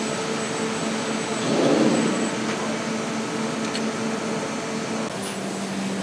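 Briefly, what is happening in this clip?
Steady hum and noise of foundry machinery, with two constant hum tones.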